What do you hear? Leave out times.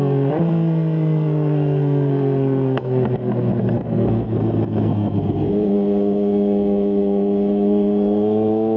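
Yamaha MT-09's three-cylinder engine through a Yoshimura R55 slip-on exhaust, heard from the rider's seat at highway speed.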